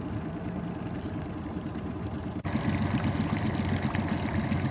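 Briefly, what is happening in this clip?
Fishing boat's motor running steadily, with water trickling and splashing around the hull.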